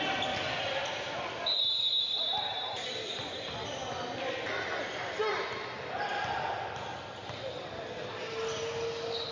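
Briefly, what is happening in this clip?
Basketball game in a gym: a ball bouncing on the hardwood court, with players' and spectators' voices echoing through the large hall.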